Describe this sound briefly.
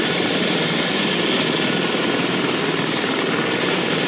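Air ambulance helicopter running on the ground after landing: a steady rotor and engine noise with a faint high whine.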